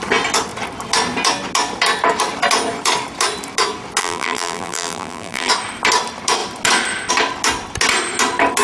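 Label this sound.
sledgehammer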